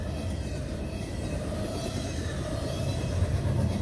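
Double-stack intermodal well cars of a CSX freight train rolling past, a steady rumble of steel wheels on the rails.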